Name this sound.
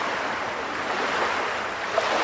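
sea waves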